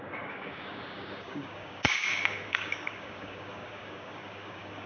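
A homemade slingshot rifle firing: one sharp snap about two seconds in, followed by a few lighter ticks over the next second, over a steady hiss.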